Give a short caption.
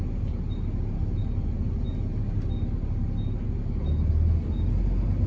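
Double-decker bus heard from its upper deck: a steady low engine and road rumble.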